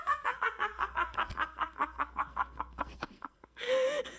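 A woman laughing hard in a fast, even run of short laughs, about six a second, for some three seconds. Near the end comes one short high vocal sound.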